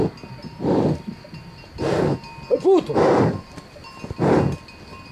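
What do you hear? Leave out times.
Fighting bull digging into bare soil with its horns and head.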